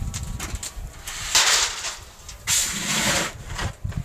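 Chickpeas being stirred through hot sand in a large iron roasting pan: two long rasping swishes about a second apart, over scattered clicks and a low rumble from the furnace.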